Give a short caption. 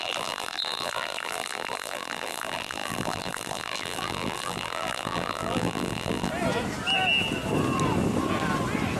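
Voices calling out across an outdoor soccer field.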